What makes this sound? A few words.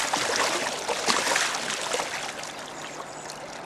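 water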